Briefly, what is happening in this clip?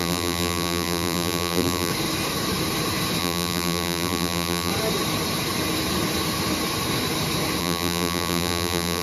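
Large sawmill band saw running steadily as a mango wood plank is fed through it, an even mechanical hiss and hum with faint steady tones.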